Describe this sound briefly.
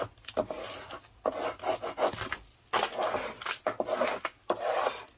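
Hands rubbing and pressing glued paper flat onto a journal page on a craft table.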